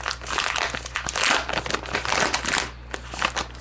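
Plastic wrapper of a Topps Gypsy Queen baseball card pack being torn open and crinkled by hand, a run of crackling rustles that dies down about three seconds in.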